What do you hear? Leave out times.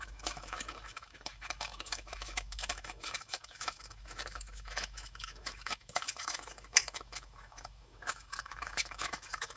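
Thin printed card being pressed out of a die-cut sheet and folded by hand: faint, irregular rustling, scratching and small crisp clicks of paper, over a faint low hum.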